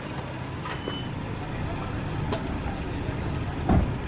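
Honda Mobilio's engine running with a steady low rumble, growing slightly louder as the car creeps forward to pull out. A few light clicks, and a sharp knock near the end.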